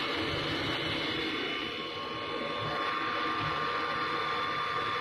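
Single-screw floating fish feed extruder running, a steady mechanical whir with high whining tones. The sound dips briefly about two seconds in, and the whine returns stronger about three seconds in.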